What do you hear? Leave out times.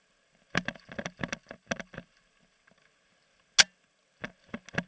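Downhill mountain bike clattering over a rough dirt trail, picked up by a helmet-mounted camera.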